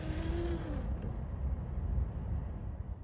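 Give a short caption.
Electric whine of an RC crawler's Hobbywing Fusion Pro brushless motor as the truck creeps over asphalt over a steady low rumble.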